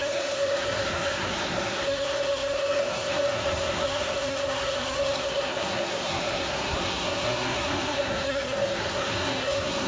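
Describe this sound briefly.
Airbus A321neo's Pratt & Whitney PW1100G geared turbofan engines running at taxi power, a loud steady jet noise with a constant whine.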